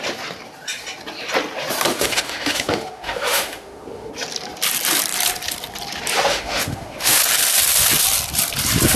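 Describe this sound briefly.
Cardboard gift box and the tissue paper inside it being handled.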